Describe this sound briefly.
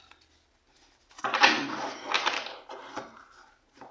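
Large tarot cards being swept together off a wooden table and shuffled by hand. The sound comes in a few short bursts of papery rustling and slapping.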